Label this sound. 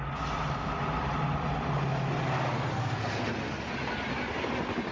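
train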